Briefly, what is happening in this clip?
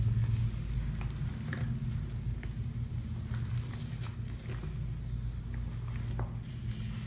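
A sponge scrubbing a sink basin coated in wet Comet cleanser paste, a rubber-gloved hand working it round: a wet, crackly, scratchy rubbing with a couple of sharp clicks. A steady low hum runs underneath.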